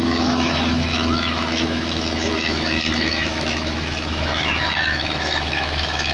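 Piston engine of a small high-wing L-Bird liaison plane droning as it flies past on a low photo pass, a steady tone that fades about halfway through. Spectators' voices can be heard behind it.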